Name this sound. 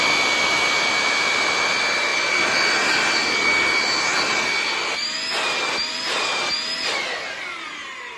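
leaf blower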